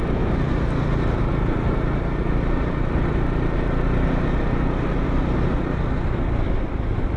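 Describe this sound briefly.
Bajaj Dominar 400's single-cylinder engine running steadily while the motorcycle cruises along an open road.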